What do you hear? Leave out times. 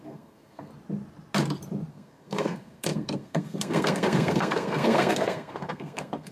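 Clear plastic packaging tray crackling and clicking as a hand works a plastic toy figure out of its moulded slot.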